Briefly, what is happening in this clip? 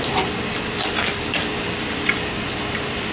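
Screwdriver working against the steel yoke and bearing cap of a universal joint, prying at the bearing-cap retaining clip.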